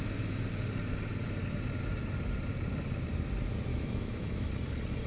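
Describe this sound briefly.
Royal Enfield Super Meteor 650's parallel-twin engine running steadily at cruising speed, heard from the rider's seat.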